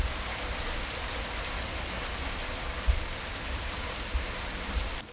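Heavy rain pouring down steadily, a dense hiss of drops hitting surfaces, with a few short low thumps scattered through it.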